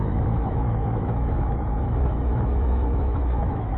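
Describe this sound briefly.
Motorcycle engine running steadily while it is ridden, a continuous low rumble.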